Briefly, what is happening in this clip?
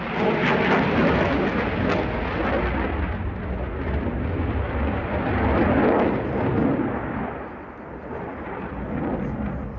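Loud jet noise from a Dassault Rafale's twin Snecma M88 turbofans as the fighter flies past overhead.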